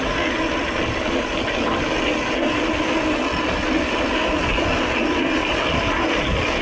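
Mountain bike rolling along a concrete road: a steady rumble of tyres and wind on the camera's microphone.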